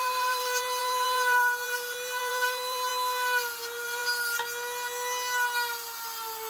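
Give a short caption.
A high-speed rotary power tool running steadily with a grinding hiss.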